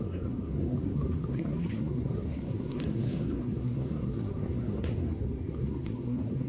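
Wind rumbling steadily on the microphone, with a few faint clicks.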